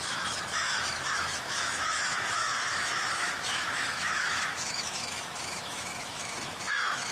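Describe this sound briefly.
Harsh, raspy bird calls.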